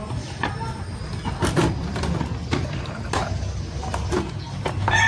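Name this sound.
rooster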